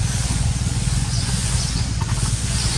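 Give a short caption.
Outdoor ambience: a steady low hum under a constant high hiss.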